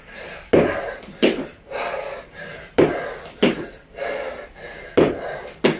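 A man breathing hard, with heavy breaths on each kettlebell repetition, and two sharp knocks per rep, a pair about every two seconds.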